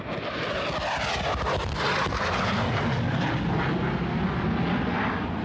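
Jet aircraft roaring overhead: a loud, steady jet-engine rush with a slowly sweeping, swishing tone, the sound of a jet flying past.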